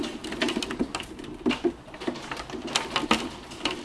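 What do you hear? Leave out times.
Hailstones pelting a window pane, a dense patter of small sharp ticks on the glass.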